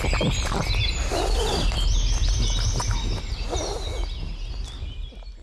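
Spring birdsong, several birds singing with a quick run of repeated high notes about two seconds in, over a few sharp clicks early on from a pug gnawing a raw steak bone. Fades out near the end.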